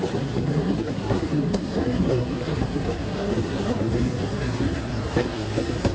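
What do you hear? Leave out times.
Coach of an Indian Railways express train running over the rails as it comes into a station, its wheels clattering steadily over rail joints and points.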